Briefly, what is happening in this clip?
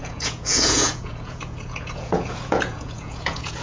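Close-miked eating of spicy stir-fried noodles: chewing and biting, with chopsticks clicking against a bowl and a metal pan.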